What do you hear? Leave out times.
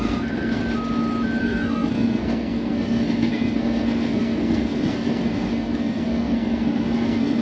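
Diesel-electric locomotive running at speed, heard from inside its cab: a steady engine hum over the clatter of wheels on rails.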